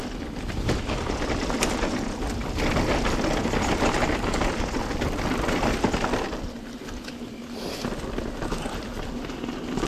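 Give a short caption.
Canyon Torque:ON electric mountain bike rolling fast down a dirt singletrack: continuous tyre noise and the bike rattling over the rough ground.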